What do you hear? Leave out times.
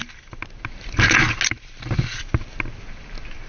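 Mountain bike rattling over a rough dirt singletrack, with many sharp clicks and knocks from the chain and frame.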